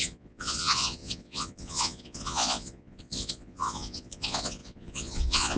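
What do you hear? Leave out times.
A mouth biting and chewing crispy fried chicken.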